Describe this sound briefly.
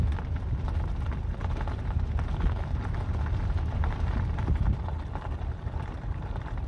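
Car driving slowly, a steady low rumble of engine and tyres heard from inside the cabin.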